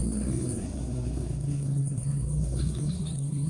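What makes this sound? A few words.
vehicle engine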